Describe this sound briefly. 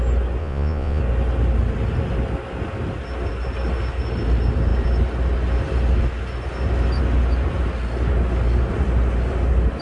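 Komatsu mini bulldozer's diesel engine running steadily under load as it pushes sand, a deep, pulsing rumble.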